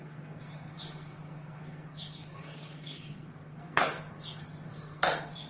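Two sharp hand claps, about a second and a quarter apart, with a short echo after each: the kashiwade claps of Shinto worship, offered before a shrine altar.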